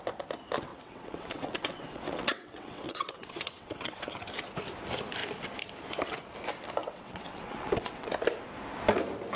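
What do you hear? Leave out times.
Cardboard and plastic packaging being opened, with small metal router-fence parts clinking and knocking as they are handled and set on the table top.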